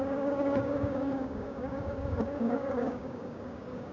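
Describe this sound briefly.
Honeybees buzzing steadily over an open hive as its frames are lifted out for inspection, with a few sharp clicks of the metal hive tool against the wooden frames.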